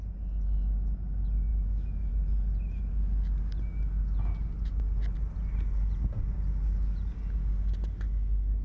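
Motorcycle engine idling, a steady low rumble, with a few faint short high chirps over it.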